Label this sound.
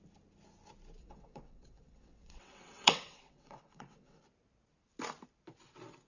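plastic bag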